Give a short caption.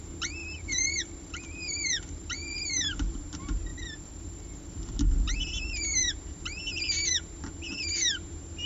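Downy peregrine falcon chicks giving high-pitched begging calls while being fed. The calls are quick arched notes that rise and fall, coming in bursts of several at a time.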